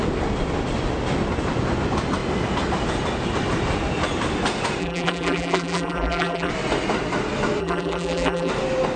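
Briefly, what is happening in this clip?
New York City Subway train on an elevated track, its wheels rumbling and clacking over the rails under a high electric motor whine. The whine falls in pitch, holds steady.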